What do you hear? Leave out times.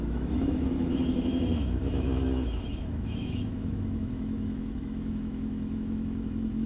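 Kawasaki Z800's 806 cc inline-four engine with a loud aftermarket exhaust, heard from the rider's seat at low speed.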